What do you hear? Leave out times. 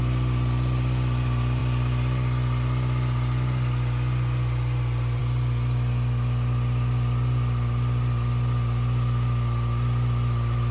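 2021 Kawasaki Ninja ZX-6R's inline-four engine idling steadily through an SC-Project aftermarket muffler.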